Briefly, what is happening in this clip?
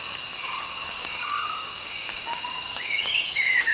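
Nature ambience: birds chirping in short, varied calls over a steady high insect drone.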